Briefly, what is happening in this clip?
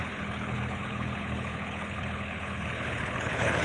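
Tractor diesel engine running steadily while driving a front-mounted reaper binder through dry standing crop, with the noise of the cutter and stalks over the engine hum.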